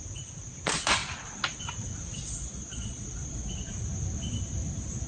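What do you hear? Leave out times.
HDPE pinch-grip slingshot shooting 3/8-inch steel balls.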